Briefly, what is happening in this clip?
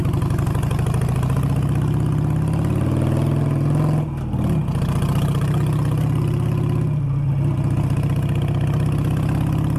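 Harley-Davidson V-twin motorcycle engine running steadily under way, heard from on the bike.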